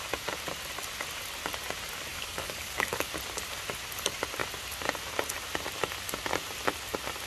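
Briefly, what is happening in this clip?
Steady rain falling through trees onto wet ground and puddles.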